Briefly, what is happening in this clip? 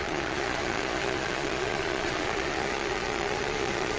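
Parked coach buses idling: a steady, unchanging engine and air-conditioning drone.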